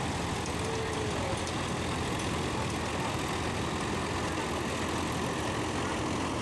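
Tractor engines running steadily.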